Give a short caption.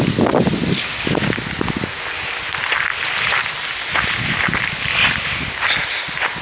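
Footsteps and handling rustle from someone walking with a handheld camera on dirt and gravel: irregular crunches and knocks throughout.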